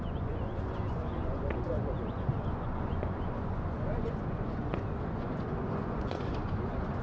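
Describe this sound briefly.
Distant men's voices talking and calling on a field over a steady low rumble.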